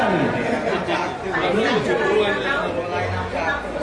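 Several people talking over one another in a room, the words unclear.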